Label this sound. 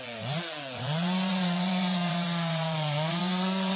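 chainsaw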